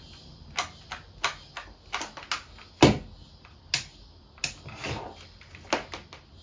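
Ozito corded electric staple gun firing staples through bouclé fabric into a bed frame: a string of sharp, irregular clacks, a dozen or more, the loudest about two and a half seconds in.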